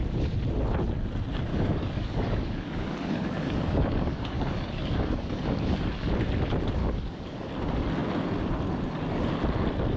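Strong gusty wind buffeting the camera microphone: a loud, rumbling rush that rises and falls with the gusts, easing briefly about three and seven seconds in.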